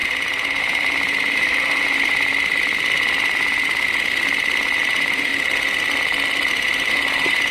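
Film projector running: a steady mechanical whir and hiss with a high whine, and two sharp clicks near the end.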